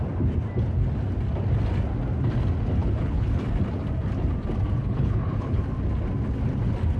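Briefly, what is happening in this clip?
New York City subway train running through a tunnel, heard from inside the car: a steady rumble and rattle with irregular wheel clacks.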